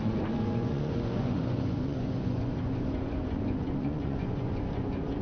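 An engine running steadily at a constant speed: an even drone with a steady low hum.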